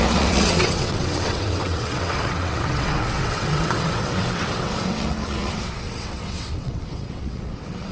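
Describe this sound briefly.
Fiat 126p's small air-cooled two-cylinder engine revved hard through a slalom, rising in pitch as it accelerates and dropping back as it lifts off for the turns.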